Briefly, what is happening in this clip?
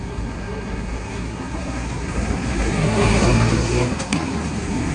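A motor vehicle passing close by in street traffic.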